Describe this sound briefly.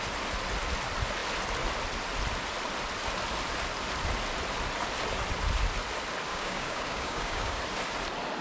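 River rapids: a steady rush of water over rocks.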